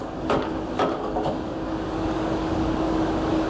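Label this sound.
hydraulic breaker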